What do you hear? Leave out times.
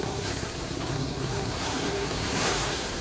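Woven plastic sack and fresh tea leaves rustling as the leaves are packed into the sack by hand.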